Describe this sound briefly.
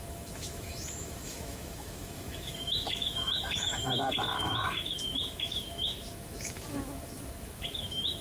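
Forest birds calling.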